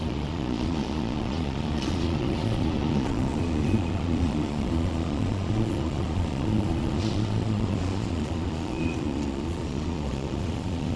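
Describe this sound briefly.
A steady low mechanical hum, with a few short high beeps.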